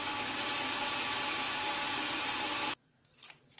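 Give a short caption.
Stand mixer motor running, beating a thick chocolate and crème pâtissière mixture in a glass bowl.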